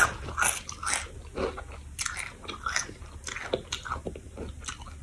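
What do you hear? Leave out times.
Nacho cheese Doritos tortilla chips being bitten and chewed with the mouth close to the microphone: a run of faint, irregular crunches.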